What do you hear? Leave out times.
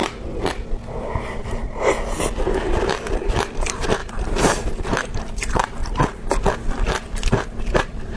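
Biting and chewing a block of frozen shaved ice coated in passion fruit pulp: a dense, continuous run of sharp crunches and crackles.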